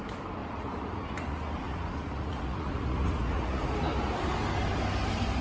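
Steady low hum and background noise, with a few faint ticks.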